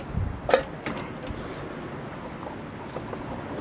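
Steady outdoor wind rush, with a single short knock a little under a second in.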